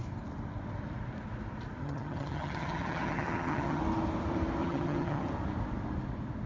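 A vehicle passing: a steady rush that swells about two and a half seconds in, with a faint low hum at its peak, then fades away.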